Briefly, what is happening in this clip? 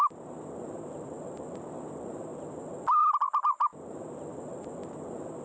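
Zebra dove (perkutut) 'ngerot' lure call.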